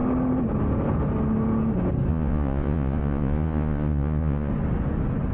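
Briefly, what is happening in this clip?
Nissan GT-R R35's twin-turbo V6 pulling hard, heard from inside the cabin.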